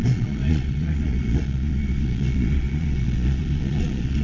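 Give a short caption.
Peak Tram funicular car running on its rails, heard from inside the car: a steady low rumble with faint clicks and a faint high whine.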